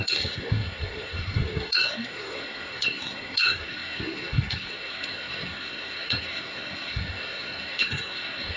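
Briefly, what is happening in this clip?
Scattered sharp clinks from white ceramic bowls, each ringing briefly, as crispy dalmoth snack mix is spooned into them with a plastic spoon.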